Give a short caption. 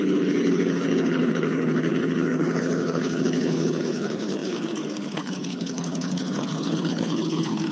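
ESS Dual engine sound module on an Axial Wraith RC rock crawler, playing a simulated engine through its speaker that revs up and falls back with the throttle as the truck crawls.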